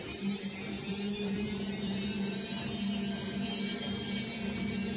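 Whirlpool FL5090/A front-loading washing machine running in its spin cycle: a steady electrical hum over an even hiss, with no change in pitch.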